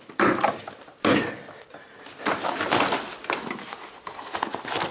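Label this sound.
knocks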